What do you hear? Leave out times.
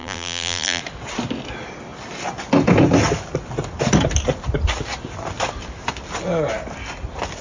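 Scattered clicks and knocks of tools and plastic pipe being handled on a folding worktable.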